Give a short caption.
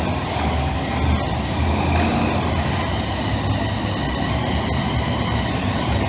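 Monster truck engine running hard under load as the truck climbs onto a row of crushed cars.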